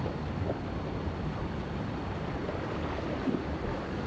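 Steady rush of stream water.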